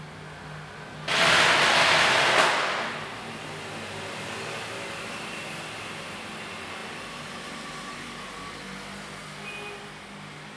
大仁街, Tamsui District - Traditional festival parade
Traditional festival parade
Zoom H2n MS+XY